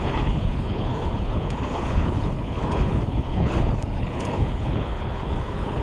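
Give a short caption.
Wind buffeting the microphone of an action camera on a mountain bike rolling fast down a paved road, over a steady rumble of tyres and bike, with a few brief clicks and rattles.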